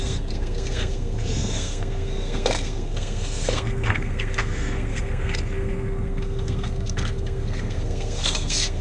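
Fishing boat's engine running steadily, a low rumble with a constant hum. A few brief knocks and rustles as cuttlefish are handled into a mesh net bag.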